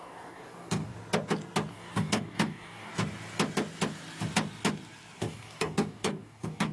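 A hip-hop beat kicks in about half a second in: quick, evenly repeating drum-like hits with a heavy low end, over a steady low hum.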